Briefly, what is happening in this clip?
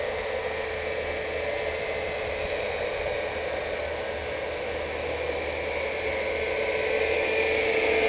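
Radio-controlled Winco MD 369 scale helicopter in flight: the steady whine of its motor and rotors.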